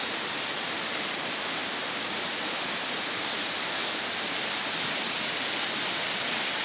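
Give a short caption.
Fast, shallow mountain river rushing over a bed of boulders: a steady, loud rush of white water.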